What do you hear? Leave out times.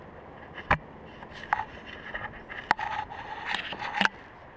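Scraping and clicking of a climber's body and gear against granite in a crack, very close by.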